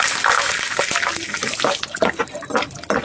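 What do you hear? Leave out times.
Raw peanuts dropped into hot oil in a kadai, sizzling hard as they hit.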